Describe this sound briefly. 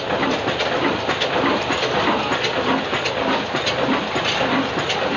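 Nafees slow-speed stationary diesel engine running with a steady, even beat and a constant clatter of clicks from its working parts.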